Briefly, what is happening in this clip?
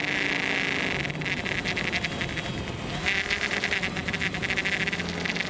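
DJI Phantom quadcopter's electric motors and propellers buzzing loud and close, heard through the GoPro mounted on the drone.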